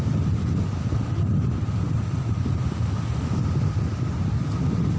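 Wind buffeting the microphone, a steady, gusting low rumble.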